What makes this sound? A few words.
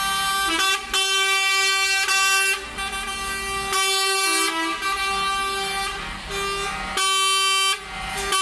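truck horn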